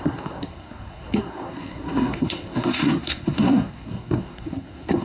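A waiter's friend corkscrew being twisted into a wine bottle's cork: irregular scraping with several short, sharp clicks.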